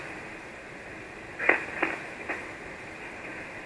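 Icom IC-706MKIIG transceiver's receive audio on 75-metre SSB between overs: a steady hiss of band noise limited to the narrow single-sideband passband, with three short crackles near the middle.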